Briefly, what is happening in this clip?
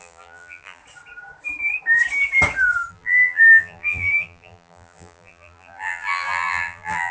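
A caged bird calling in a series of short, clear whistled notes at varying pitches.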